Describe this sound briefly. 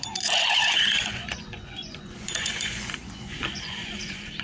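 Spinning reel being cranked as a fish is played from a kayak.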